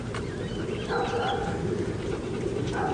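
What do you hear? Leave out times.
Husky panting as it walks up on a leash, over a steady low background hum.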